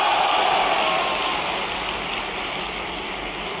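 A large audience clapping, the applause dying away gradually over a few seconds.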